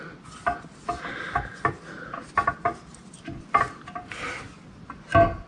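Steel gear cluster of an NP435 four-speed transmission clinking and knocking against the cast-iron case as the countershaft is worked loose by hand. A string of light metal clinks, with one louder clank about five seconds in.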